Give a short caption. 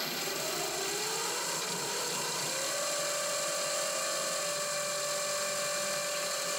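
CNC milling machine spindle spinning up.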